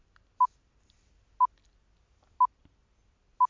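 Quiz countdown timer beeping: four short, identical beeps of one steady pitch, one each second, counting down the answer time.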